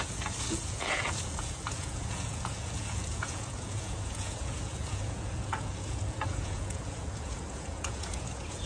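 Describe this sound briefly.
Grits cooking in a frying pan on a butane camp stove, with a soft sizzle, while a spoon stirs them and now and then clicks against the pan.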